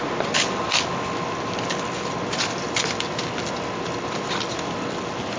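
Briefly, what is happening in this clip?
Scattered light taps and rustles of a kitten scrabbling on concrete pavers among dry leaves and pine needles.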